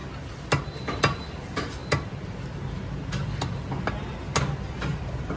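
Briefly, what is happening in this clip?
Heavy cleaver chopping chicken pieces on a wooden log chopping block.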